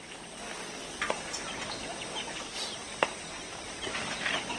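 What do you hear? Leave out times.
Outdoor ambience of birds and fowl calling.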